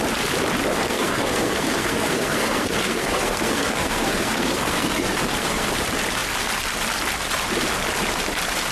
niederfinow, lieper schleuse: fountain - the city, the country & me: fountain in front of boat lift
fountain with gurgling overflow drain
the city, the country & me: may 10, 2014